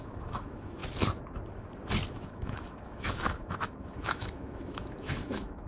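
Clear slime being stretched, folded and squeezed by hand to work in lipstick and pearl makeup. It gives irregular sticky pops and crackles, about one or two a second, as trapped air pockets burst.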